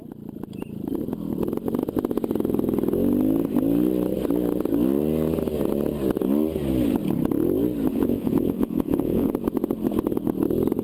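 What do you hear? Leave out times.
Trials motorcycle engine running at low revs with repeated short throttle blips, its pitch rising and falling with each blip.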